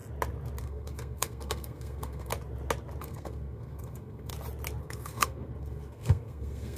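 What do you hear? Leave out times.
Clear rigid plastic packaging being handled and opened.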